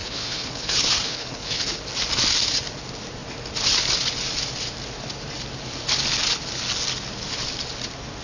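A macaw's wings, tail and feet rustling and scuffing against a cloth blanket in irregular bursts every second or two, as it rocks on the blanket in a male mating display.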